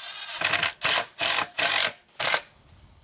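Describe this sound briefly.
A handheld power tool run in short bursts with sharp starts and stops.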